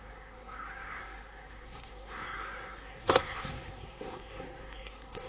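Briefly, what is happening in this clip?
Froe being worked into a split log to rive off peg slabs.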